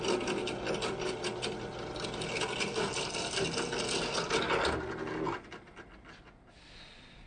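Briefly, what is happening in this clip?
Benchtop drill press running with a steady hum, its bit drilling holes through small metal brackets.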